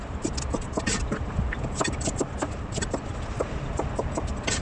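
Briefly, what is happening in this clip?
Chinese cleaver slicing celtuce stems on a wooden chopping board.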